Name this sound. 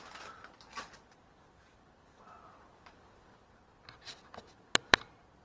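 plastic bag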